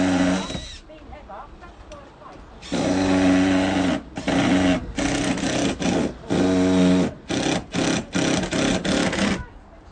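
Cordless drill run up into a timber batten overhead: one long run that stops about half a second in, a second long run a couple of seconds later, then a string of about eight short trigger bursts.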